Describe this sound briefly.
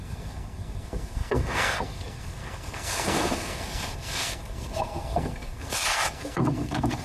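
Close handling noise from hands and sleeves brushing near the microphone, with a few sharp metal clicks and knocks as front-suspension parts (steering knuckle, lower ball joint and strut) are worked into place.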